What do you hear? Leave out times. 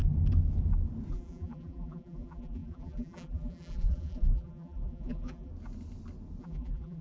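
Low road and engine rumble inside the cabin of a 2021 Audi A4 Avant driving. It eases off to a quieter stretch early on.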